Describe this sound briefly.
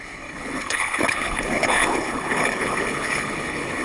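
Skateboard wheels rolling over concrete.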